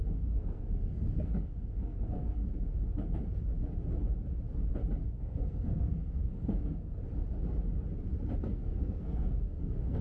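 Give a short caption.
Electric train running along the track, heard from inside the car at the front: a steady low rumble of wheels and running gear, with wheels clacking over rail joints now and then.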